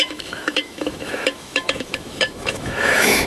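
Clicks and clinks of a metal drinking bottle's screw cap being handled and turned, irregular, roughly one every half second. A short soft hiss comes near the end.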